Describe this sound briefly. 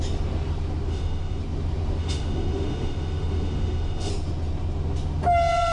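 Alstom Coradia Lint 54 diesel railcar running steadily, heard from the driver's cab.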